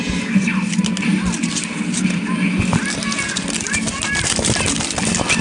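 Scrunched-up paper slips rustling and crinkling as a hand rummages through them in a cap, a run of small irregular crackles.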